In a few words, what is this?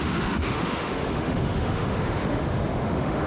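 ocean waves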